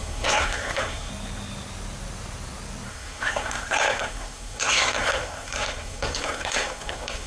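Light rustles and taps as hands move a tangled wired earphone cable around on a tabletop, in several short bursts, with one sharper click near the end.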